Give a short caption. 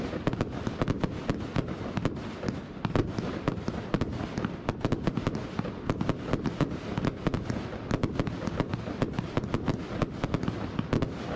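Fireworks display.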